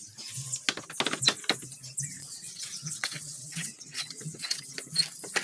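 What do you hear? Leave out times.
A metal T-handle socket wrench clicking and scraping on the bolts of a Yamaha Mio scooter's plastic floorboard panel as they are worked loose.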